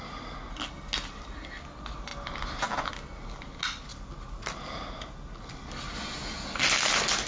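Small plastic clicks and taps as a PVC figure's feet are worked onto its round plastic display base, then a louder half-second clatter about six seconds in as the base is set down on a wooden table.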